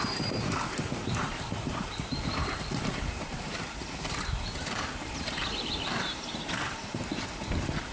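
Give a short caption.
A horse's hooves cantering on a sand arena, a continuous run of dull hoofbeats.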